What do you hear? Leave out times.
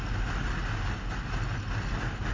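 Mercedes-Benz W126 on the move at a steady pace: an even engine drone with road and wind noise over it, no revving or gear changes.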